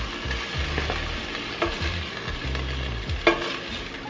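Melted butter sizzling in an enamelled pot as chicken pieces are lifted out with a black plastic spoon. The spoon clicks against the pot a few times, loudest about three and a half seconds in.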